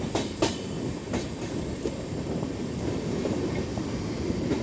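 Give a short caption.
Indian Railways passenger express coaches running along the track, heard from an open coach door. There is a steady rumble of wheels on rail.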